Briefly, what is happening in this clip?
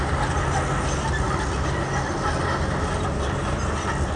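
Diesel engines of crawler excavators working at a dig site, a continuous low drone as the machines dig soil and load dump trucks.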